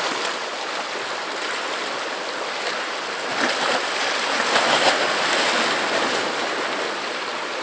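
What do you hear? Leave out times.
Sea waves washing against the shore: a steady rush of surf that swells and eases.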